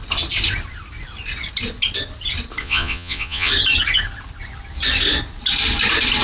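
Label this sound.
Java sparrow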